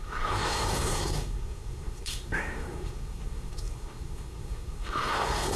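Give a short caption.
A person eating from a bowl of soup with chopsticks: soft chewing and small mouth clicks, broken by several short, loud slurps spread through.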